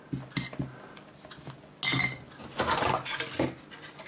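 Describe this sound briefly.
Clattering and clinking of small tools and a circuit board being handled and set down on a desk. It comes as irregular knocks and rattles.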